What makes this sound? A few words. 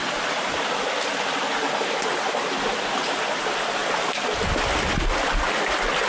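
stream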